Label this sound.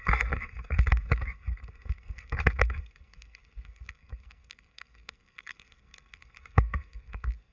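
snowmobile engine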